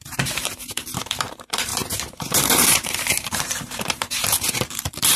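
Paper pages being torn off a tear-off wall calendar: rustling and ripping in several short bursts, the loudest about two seconds in and again near the end.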